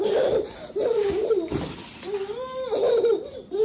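A young child's high-pitched voice squealing and vocalizing loudly in about four short bursts.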